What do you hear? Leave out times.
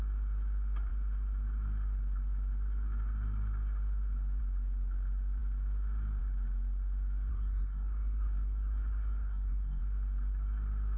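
Rally car engine running at a steady, low note, heard from inside the stripped, roll-caged cabin with a heavy low rumble.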